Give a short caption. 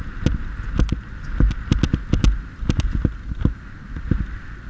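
A mountain bike and its GoPro camera rattle and knock as they jolt over a rough forest trail, with a heavy rumble of wind buffeting the microphone.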